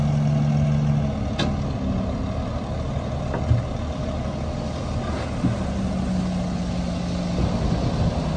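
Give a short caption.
Heavy diesel engines of dump trucks and a bulldozer running at an earthmoving site, their pitch shifting as they move.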